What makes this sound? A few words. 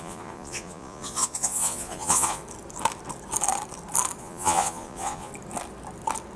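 chewing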